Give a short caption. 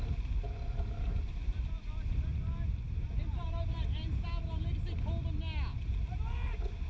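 Wind roaring on the microphone and water rushing along the hull of a Young 88 keelboat heeled hard over and sailing fast in strong wind, spray breaking off the bow. It is a loud, steady rumble, with crew voices calling out now and then.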